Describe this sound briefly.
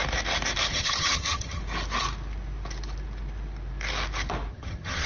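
Serrated bread knife sawing thin shreds off a head of cabbage on a wooden cutting board: quick rasping strokes, with a few sharp knocks standing out.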